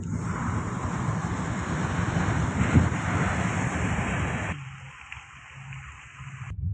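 Car driving on a rain-soaked road: a steady hiss of tyres on wet asphalt mixed with wind noise. The sound drops abruptly quieter about four and a half seconds in and again near the end.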